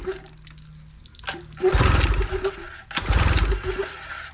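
Nissan 18 hp two-stroke outboard motor cranking and sputtering in repeated loud bursts, about one every second and a half, with churning water. The freshly cleaned carburetor is not yet letting it stay running.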